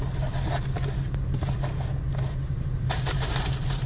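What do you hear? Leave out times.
Steady low hum of an idling car engine heard inside the cabin, with scattered rustles and clicks of a cardboard box and packing peanuts being rummaged through.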